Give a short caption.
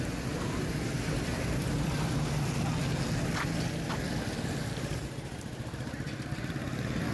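Street traffic noise: motorcycle and auto-rickshaw engines running past in a steady low rumble.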